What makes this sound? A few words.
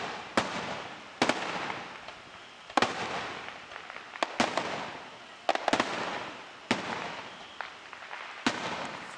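fireworks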